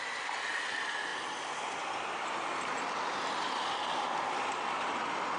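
Road traffic: a steady hiss of passing cars that swells a little about three and a half seconds in.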